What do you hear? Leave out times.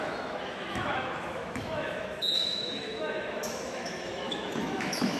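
Basketballs bouncing on a hardwood gym floor during a youth game, mixed with kids' voices calling out, all echoing in a large gymnasium.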